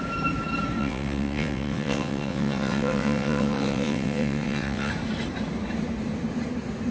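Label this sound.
train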